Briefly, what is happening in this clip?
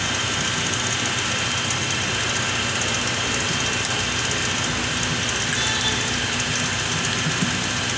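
Steady machine-like noise with a few faint high tones held throughout and an even level.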